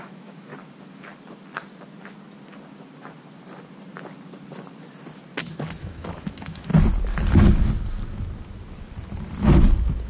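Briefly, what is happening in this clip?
Low background with faint ticks.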